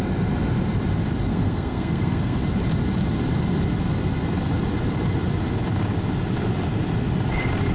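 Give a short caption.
Boeing 777-300ER landing heard from the cabin: a steady low rumble of GE90 engines and airflow.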